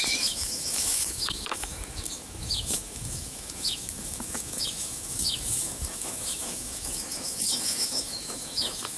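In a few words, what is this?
goat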